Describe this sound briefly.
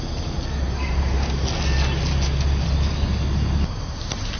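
Outdoor ambience: a steady, high-pitched insect drone.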